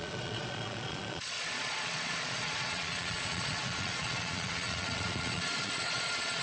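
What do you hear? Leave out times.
Metal lathe running and turning a cast-iron brake disc, the cutting tool skimming its face with a steady machining noise.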